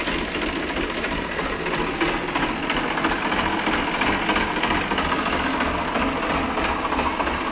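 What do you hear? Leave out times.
TAFE Massey Ferguson 7250 DI tractor's three-cylinder direct-injection diesel engine idling steadily.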